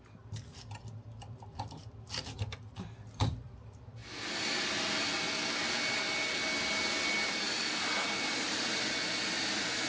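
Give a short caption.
Electric shop vacuum handled with a few clicks and knocks.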